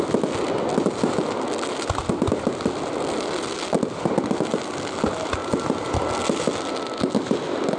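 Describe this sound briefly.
An aerial fireworks display going off in a rapid, unbroken barrage of sharp bangs and crackling as shells burst and trails rise.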